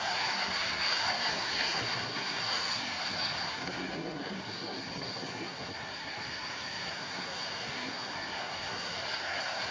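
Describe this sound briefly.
Antonov An-32's two turboprop engines running at taxi power.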